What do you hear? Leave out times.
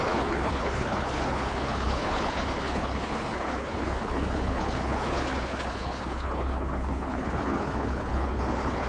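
Ocean surf breaking and washing up the sand, a steady hiss of water.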